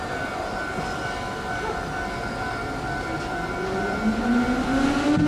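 Hankyu electric train at the platform with a steady electrical hum. About four seconds in, a motor whine starts and rises smoothly in pitch like a siren, the sound of an electric train's traction motors taking power and pulling away. There is a single clunk near the end.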